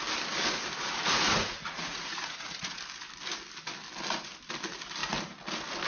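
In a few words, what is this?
plastic bag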